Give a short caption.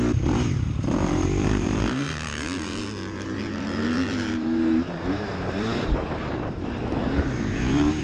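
Motocross dirt bike engine heard close up from the rider's helmet camera, revving up and falling back again and again as the rider accelerates, shifts and brakes around the track.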